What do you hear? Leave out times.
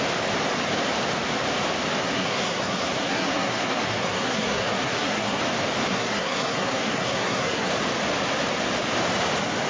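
Gullfoss, a large two-tier waterfall, giving a steady, unbroken rush of falling water.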